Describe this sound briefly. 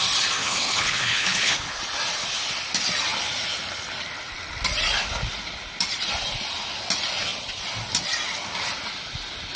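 Chicken pieces in masala sizzling in a metal kadai while a steel spatula stirs them and scrapes against the pan.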